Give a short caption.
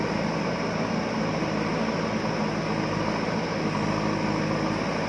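Steady mechanical running noise: a constant low hum with an even whirring on top, holding level without knocks or changes in speed.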